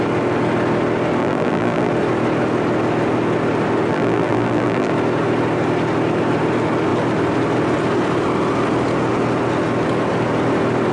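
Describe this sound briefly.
Boat engine running steadily at an even pitch, heard from on board the moving boat.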